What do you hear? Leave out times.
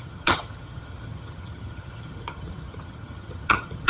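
A wooden baton striking the spine of a Helle Eggen bushcraft knife to drive it through a piece of wood (batoning). Two runs of sharp knocks.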